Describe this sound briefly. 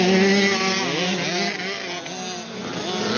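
Kids' small dirt bikes riding and revving, their engine notes rising and falling over and over as they accelerate and ease off.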